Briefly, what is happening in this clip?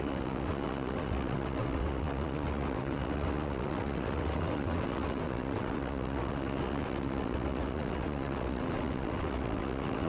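Steady rumbling outdoor noise, even throughout, with no distinct events.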